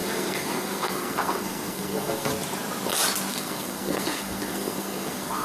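A person chewing a mouthful of pizza, with faint small mouth clicks, and one short, sharp noise about three seconds in that is the loudest thing heard.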